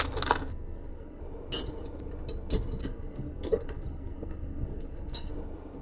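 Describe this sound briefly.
Hands at work assembling a 3D printer kit: small clicks, taps and crackling as parts and tools are handled.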